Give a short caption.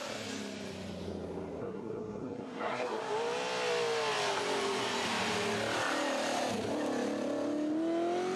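TVR Griffith 200 race car's tuned Ford 289 V8 at full throttle, its pitch climbing and dropping again and again through gear changes as it accelerates up the road and drives past.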